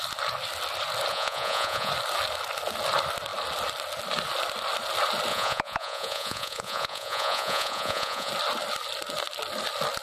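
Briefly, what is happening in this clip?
Chopped onions frying in hot oil in a clay pot, sizzling loudly.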